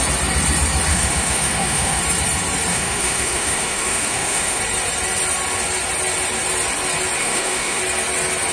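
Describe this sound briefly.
Sawmill machinery running steadily: electric motors and the big saw wheel turning as a squared timber block is carried along on the rail carriage.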